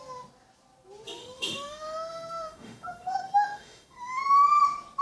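A toddler's high-pitched, drawn-out vocalizing: several long calls that swell and glide up and down in pitch, the loudest and highest near the end, with a couple of sharp taps in between.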